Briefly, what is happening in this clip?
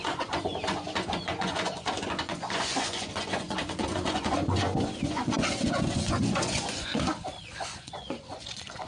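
A flock of domestic ducks crowding around feed, calling and pecking, with many small clicks.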